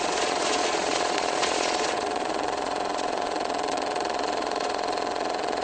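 Film projector running: a steady mechanical whir with a constant humming tone and a few faint clicks.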